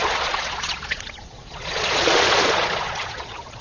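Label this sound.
water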